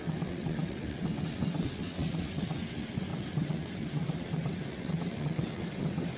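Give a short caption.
Freight wagons loaded with coal rolling past on the rails, a steady noise of wheels running over the track.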